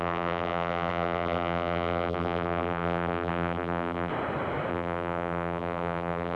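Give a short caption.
Jet airliner engines in three takes.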